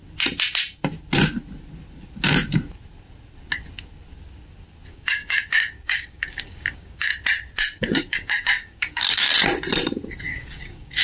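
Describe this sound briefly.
Wooden toy fruit halves joined by velcro pads being pulled apart and pressed together, giving rasping rips several times. Between the rips come sharp clicks and taps of the wooden pieces and toy knife on a wooden board.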